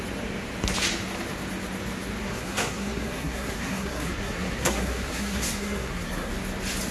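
Fingers scratching the scalp in short strokes, one every second or two, loosening dandruff, over a steady low hum.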